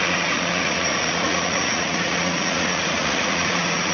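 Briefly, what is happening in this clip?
Boeing Jetfoil's twin Allison 501-KF gas turbines running steadily at low power, a continuous turbine whine with a steady high tone, over water churning from the waterjets.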